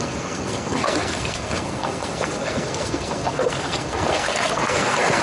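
Shallow creek water flowing and sloshing over stones, with scattered small splashes that get louder and busier about three and a half seconds in.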